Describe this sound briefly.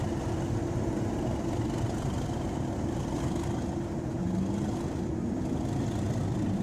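Class 37 diesel locomotive's English Electric 12CSVT V12 engine working under power as the locomotive gets under way and runs along the line: a loud steady drone with a few whining glides in pitch from the turbocharger.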